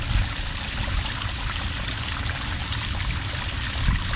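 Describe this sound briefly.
Small cascade of water pouring steadily onto sand, a continuous splashing trickle with a deep rumble underneath.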